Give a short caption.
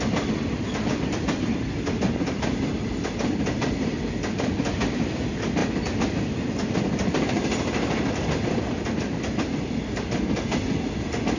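A WDM-3D diesel-electric locomotive approaches and passes at speed.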